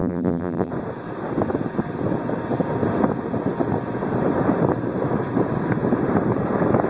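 Vehicle driving along a snow-covered trail, its engine and tyres on the snow making a steady rumble with many small bumps and knocks, and wind on the microphone.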